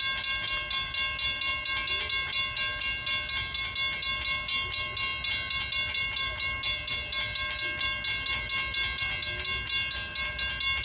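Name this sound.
bell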